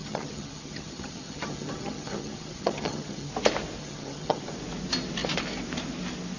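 Footsteps: a dozen or so irregular taps and scuffs over a steady background hiss, with one sharper tap a little past the middle.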